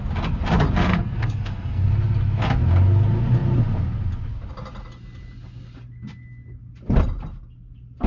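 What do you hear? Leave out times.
Toyota Tacoma being driven, its engine note rising and falling, with a stream of sharp clicks and crackles from the suspension, whose bushing bolts have been left loose.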